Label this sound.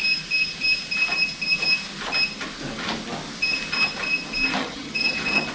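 treadmill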